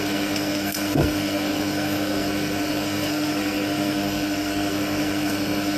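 Steady hum of a running electric wall fan, with a few light clicks and a soft knock a little under a second in.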